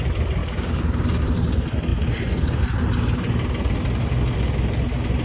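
Steady roar of aircraft engines running, with a faint steady hum under it.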